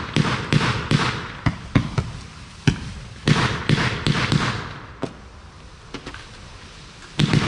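Fireworks going off: a rapid series of sharp bangs, each trailed by a fading hiss. After about five seconds they thin out to a couple of small pops, then a fresh volley of bangs starts near the end.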